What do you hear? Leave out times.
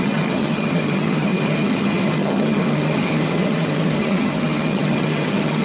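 Steady machine hum throughout, with a few light clicks and taps of small metal scooter parts being handled and fitted.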